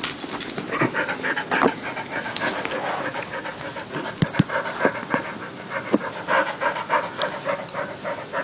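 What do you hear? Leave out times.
A dog panting while it plays with a toy, with scattered small clicks and a few short, sharp high-pitched noises.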